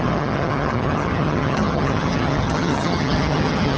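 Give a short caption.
Steady street traffic noise: a low rumble of cars on the road.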